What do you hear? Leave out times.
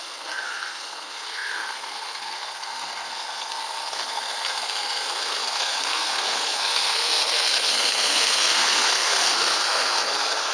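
Regner Willi live-steam garden railway locomotive running, a hiss of steam with a fast ticking beat and wheels clicking on the track.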